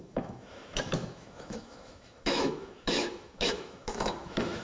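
Flat single-cut file rasping across the cut end of a steel bar held in a vise: several short strokes about a second apart, with a longer one about halfway through, chamfering the corners and taking off the sharp burrs.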